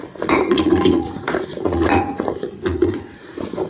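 Chopped bottle gourd and tomato tipped from a steel bowl into an aluminium pressure cooker: a string of clattering knocks as the pieces and the bowl's rim hit the metal pot.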